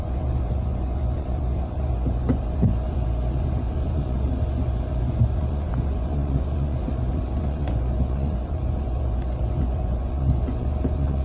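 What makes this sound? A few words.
screwdriver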